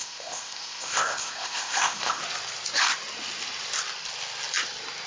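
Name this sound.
leaves rustling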